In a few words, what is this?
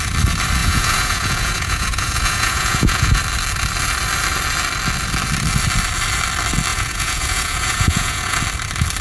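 MIG welder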